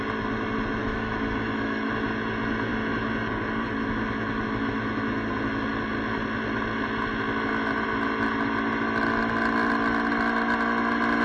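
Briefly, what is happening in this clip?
Motorcycle engine running at steady highway cruising speed, with wind and road noise, recorded on the bike itself.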